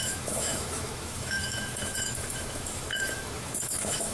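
A few faint clinks of fingers and meat against a stainless steel bowl, the bowl ringing briefly twice. The clinking against the metal is the sign of a small bone still left in the boiled squirrel meat.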